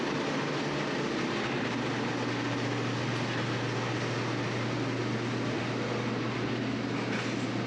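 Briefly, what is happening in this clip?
Steady machinery noise with a constant low hum.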